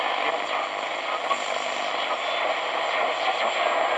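Static hiss from a 2P3 superheterodyne medium-wave AM transistor radio playing through its small speaker.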